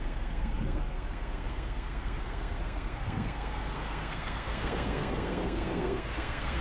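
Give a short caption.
Lada Niva 4x4 driving through shallow water and up a muddy bank.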